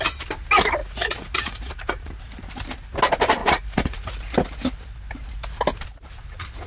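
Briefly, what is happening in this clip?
Dishes and cutlery being put away by hand: irregular clinks and clatters of plates, cups and silverware set down on the counter and into cabinet shelves.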